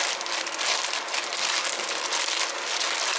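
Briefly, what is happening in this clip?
A plastic-gloved hand tossing napa cabbage with seasoning for fresh geotjeori kimchi: wet squishing and glove crinkling.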